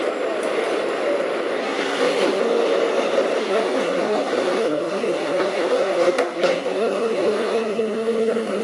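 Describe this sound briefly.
Rear-loader garbage truck's engine running steadily with a constant hum, with a few brief knocks of debris now and then.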